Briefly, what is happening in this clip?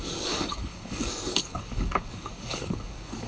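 Light clicks, taps and scraping from hands handling the plastic centre armrest mechanism of a Kia Cee'd, its latch pins and rods.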